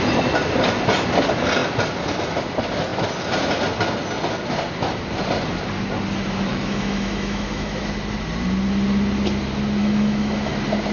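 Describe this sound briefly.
Steady rumble and clatter of a cable-car line: the haul cable running in its slot under the street and cars driving across the rails.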